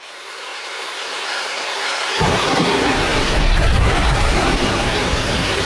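Thunderstorm: rain hiss fading in, then deep rolls of thunder about two and a half seconds in and again, louder, around four seconds.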